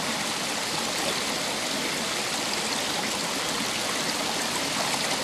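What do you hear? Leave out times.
Shallow rocky stream running steadily, a continuous rush of water.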